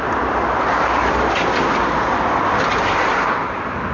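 A car passing on the road: a steady rush of tyre and engine noise that swells about a second in and eases off near the end.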